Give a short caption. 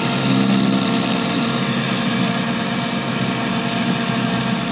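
Farm tractor's diesel engine running steadily as it works a dry field, fading as it pulls away.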